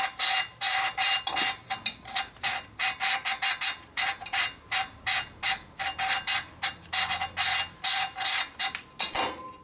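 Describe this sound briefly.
Exhaust valve being hand-lapped into its seat in a Harley-Davidson shovelhead's aluminium cylinder head: a gritty rasping as the valve is twisted back and forth against its seat, with a ringing tone through the first part.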